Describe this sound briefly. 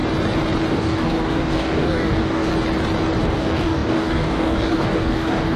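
A 250 cc motorcycle engine held flat out in sixth gear at top speed, a steady drone at almost constant pitch, under heavy wind rush.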